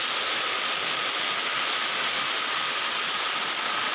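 Heavy rain pouring steadily onto a flooded concrete yard and plants, a dense, even hiss.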